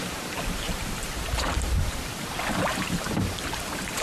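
A freighter canoe under way on the river, heard as a faint, steady motor drone with wind on the microphone and a few short light knocks.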